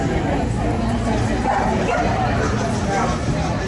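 A dog barking twice in quick succession a little under two seconds in, over a low murmur of people talking.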